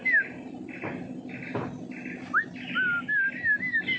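Warbling whistling: a wavering tone that wobbles up and down and climbs in pitch, heard at the start and again from about three seconds in, with a short upward note between. Two sharp knocks about a second apart near the middle, and short chirps repeating in the background.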